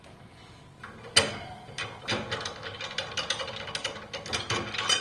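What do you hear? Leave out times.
Four-way cross lug wrench spinning loosened lug nuts off a car's wheel studs: bursts of metallic rattling and clicking, broken by a few sharp clanks of the steel wrench.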